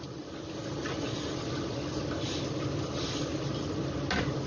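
A metal ladle stirring chicken broth in a metal wok, the liquid swishing, over a steady low hum; a sharp knock of metal on metal near the end.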